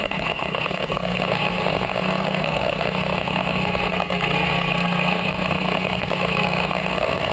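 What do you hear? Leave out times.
Quarter midget race car's small engine running steadily at racing speed, heard up close from on board the car.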